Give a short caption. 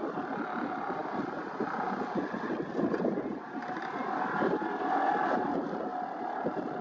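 Excavator-mounted vibratory pile hammer running steadily, vibrating a 13 m steel sheet pile into the ground with a dense, rough mechanical noise.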